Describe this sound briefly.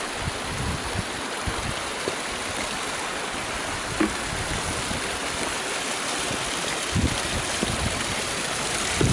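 A small spring-fed mountain stream cascading over rocks, a steady rush of water.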